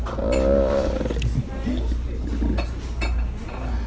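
A person's drawn-out vocal sound, about a second long, rising and falling in pitch near the start, followed by scattered clinks of dishes and cutlery over a steady low background hum.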